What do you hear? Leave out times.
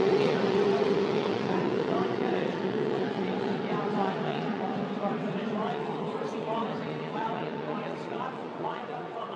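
A pack of NASCAR Camping World Truck Series race trucks running at full throttle past the catchfence on a restart, their V8 engines very loud.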